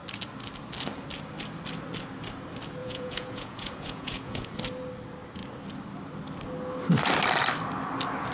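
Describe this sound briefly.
Small metal tool parts clicking and clinking as they are handled and fitted together: the aluminium blocks and steel pins of a timing-belt locking tool set.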